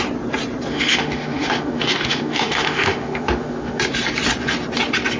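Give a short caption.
A plastic disc case being handled and turned over in the hands: faint, scattered clicks and rustles, with a few sharper clicks.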